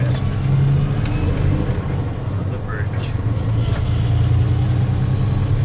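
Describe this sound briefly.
Steady low engine drone and road noise inside a moving vehicle's cab, with a few brief knocks from the ride.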